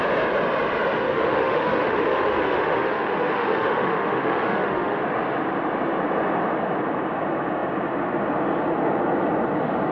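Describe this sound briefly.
Twin-engine jet airliner engines heard close to a runway during landings: loud and steady for the first two-thirds.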